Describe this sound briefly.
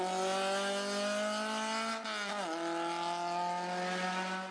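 Rally car engine driven hard on a stage at full throttle.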